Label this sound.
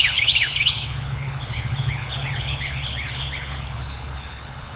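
bird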